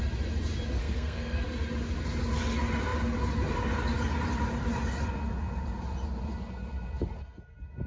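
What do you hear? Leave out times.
Freight train rolling past, its rear pair of GE AC44CW distributed-power locomotives running.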